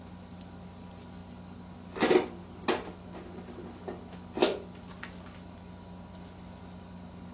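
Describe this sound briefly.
Screwdriver driving screws into a sheet-metal panel board cover, heard as scattered clicks and light metallic knocks in small clusters.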